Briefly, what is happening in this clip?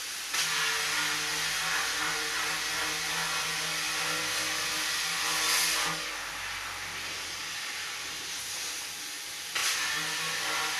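Plasma cutter cutting through the steel tank of an electric water heater.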